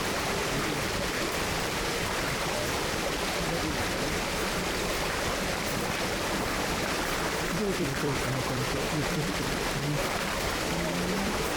waterfall, Shugakuin Imperial Villa, Kjoto - water flux
garden sonority, voices
Kyōto-shi, Kyōto-fu, Japan, 1 November 2014